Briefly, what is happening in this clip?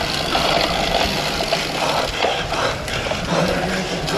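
Cyclocross bike ridden over rough ground: wind buffeting the microphone.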